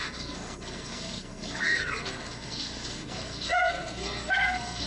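A dog yapping, a few short barks in the second half over faint outdoor background.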